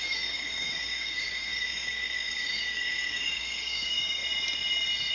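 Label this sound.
insects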